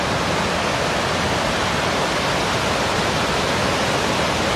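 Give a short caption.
Waterfall and rushing mountain stream cascading over granite boulders.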